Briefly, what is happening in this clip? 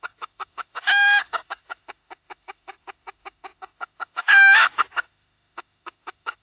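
Red junglefowl hen calling.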